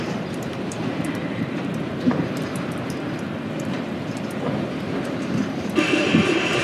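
Union Pacific vehicle train's autorack freight cars rolling past with a steady wheel rumble and a few sharp clicks from the rail joints. Near the end a high-pitched squeal cuts in for under two seconds and stops abruptly.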